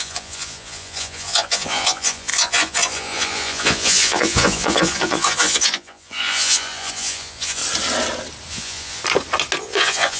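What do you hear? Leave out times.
Steel wire, fitted in place of a missing cotter pin, being worked back and forth and pulled out of a steel track-adjuster pin by gloved hands: quick metallic clicks and scrapes in spurts.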